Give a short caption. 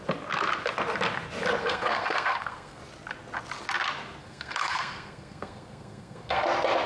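Plastic clicks, knocks and scraping as the air filter housing cover on a Peugeot 408's engine is unbolted, worked loose and lifted off, exposing the old air filter. The noises come irregularly.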